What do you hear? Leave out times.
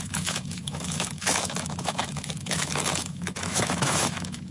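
Rustling and crinkling of card-backed die packages as they are shuffled and lifted by hand: a run of short, irregular rustles and clicks.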